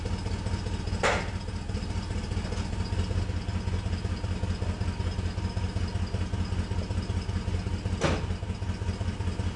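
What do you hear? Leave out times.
1985 Ford Mustang GT's 5.0 V8 idling on its stock exhaust soon after a cold start, a steady slow rumble.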